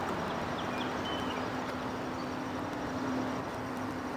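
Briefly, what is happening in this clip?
Steady distant mechanical hum and background noise.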